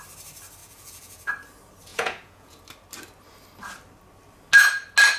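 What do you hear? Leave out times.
Small metal spice tins clinking and knocking as they are picked up, opened and set down on a wooden cutting board.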